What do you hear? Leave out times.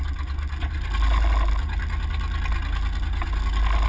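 An off-road vehicle drives along a dirt trail, heard from a camera mounted low on its side: its engine runs under a heavy wind rumble on the microphone, rising and falling with the throttle.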